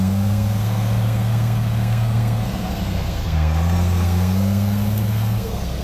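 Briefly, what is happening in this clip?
International Loadstar's straight-piped DT466 turbo diesel pulling hard from inside the cab as the truck accelerates up through the gears. The engine note climbs and drops back at each of several upshifts, with the turbo whistle rising and falling along with it.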